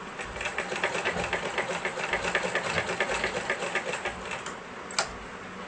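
Domestic sewing machine stitching a seam in fast, even ticks of the needle. It starts about half a second in and stops about a second before the end, followed by one sharp click.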